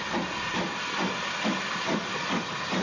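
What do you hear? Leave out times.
Hudswell Clarke 0-6-0T tank locomotive pulling away with its train. Steam hisses steadily and the exhaust beats come at a regular rhythm.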